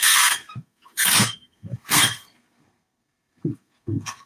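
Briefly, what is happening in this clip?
A window shade being pulled closed: four short bursts of sliding noise, with a few soft low thumps between them.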